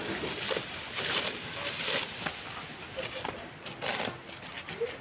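Ripe rice stalks being cut by hand with a sickle: a series of faint, short, crisp crunching swishes at an uneven pace, about one or two a second.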